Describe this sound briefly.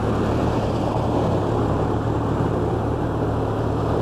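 Motorcycle engine idling steadily while stopped, with the sound of cars passing through the intersection ahead rising and fading.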